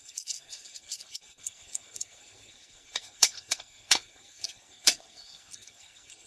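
Small steel parts clicking and clinking on a steel workbench: a threaded bolt with its nut set down and picked up, then fitted against a roller guide frame. Scattered light clicks, with a few sharp clinks between about two and a half and four and a half seconds in.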